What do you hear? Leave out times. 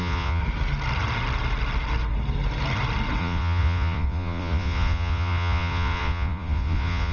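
Demolition derby car's engine running loud close up, revving up and down as the car maneuvers.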